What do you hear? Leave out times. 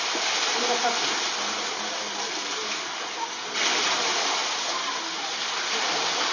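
Steady rushing of running water in a polar bear enclosure's pool, with a few faint knocks and low background voices.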